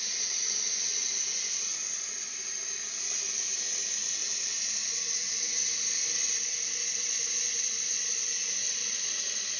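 Toilet fill valve hissing steadily as water runs in to refill the tank.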